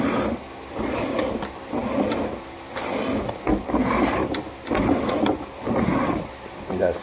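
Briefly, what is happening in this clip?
Hand-milking a goat.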